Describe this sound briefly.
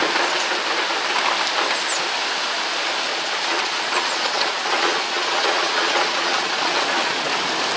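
Heavy rain pouring down steadily in a thunderstorm.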